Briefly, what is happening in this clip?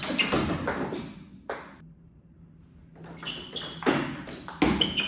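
Table tennis ball being struck back and forth, a quick run of sharp ticks as it hits the rubber-faced paddles and bounces on the table top.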